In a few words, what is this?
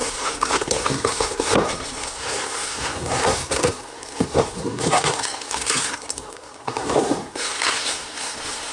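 bubble wrap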